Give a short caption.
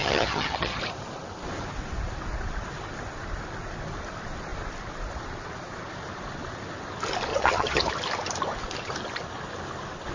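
Water splashing and trickling around a hand in shallow water, in four bursts over a steady low hiss.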